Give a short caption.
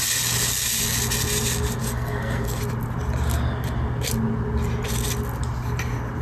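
Small plastic bags of diamond-painting drills being handled, crinkling and rustling with scattered small clicks.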